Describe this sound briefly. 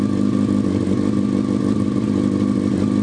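2005 Yamaha YZF-R6's inline-four engine through a Termignoni slip-on exhaust, idling steadily.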